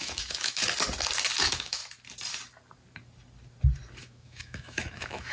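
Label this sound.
foil wrapper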